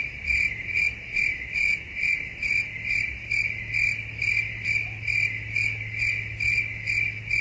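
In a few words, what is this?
cricket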